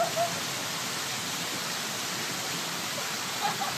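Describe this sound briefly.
Steady rushing and splashing of a fountain: many small water jets and wall cascades falling into a shallow pool.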